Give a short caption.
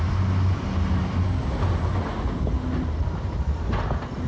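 Vehicle engine running at low speed on a rough dirt track.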